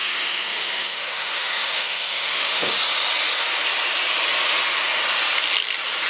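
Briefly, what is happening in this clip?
Corded DeWalt angle grinder with a cut-off wheel cutting into the rusty steel of a pickup truck's frame.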